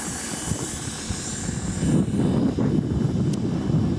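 Air hissing out of a 4x4's tyre as it is let down for driving on snow, fading after about two seconds, over a low rumble of wind on the microphone.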